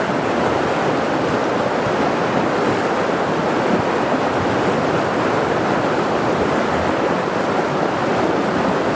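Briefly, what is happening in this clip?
River rapids rushing and churning over boulders: a steady roar of white water.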